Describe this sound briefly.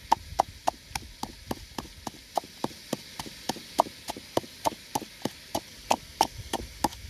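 Wooden pestle pounding chili and garlic in a wooden mortar.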